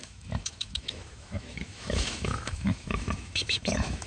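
Pig grunting repeatedly in short low grunts as it roots with its snout in the dirt, after a few sharp clicks about a second in.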